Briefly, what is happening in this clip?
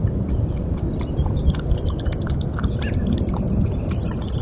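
Small birds chirping with short high calls over a steady low rumble, with many small scattered clicks and ticks.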